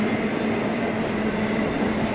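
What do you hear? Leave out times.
Freight train cars rolling past steadily: a continuous rumble of steel wheels on rail with a steady hum.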